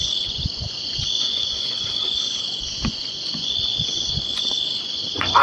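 Steady high-pitched chorus of crickets. About five seconds in, a sharp click and then a brief, louder burst of noise.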